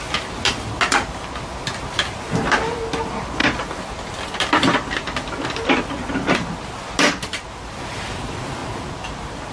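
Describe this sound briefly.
Scattered clicks and knocks from a Henry hoover being handled and moved over the carpet.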